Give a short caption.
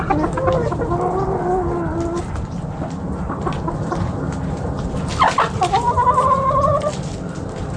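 Domestic chickens clucking.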